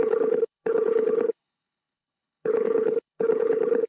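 Telephone ringback tone in the double-ring pattern: a low buzzing tone sounds twice in quick succession, pauses for about a second, then sounds twice again, as a call rings out before it is answered.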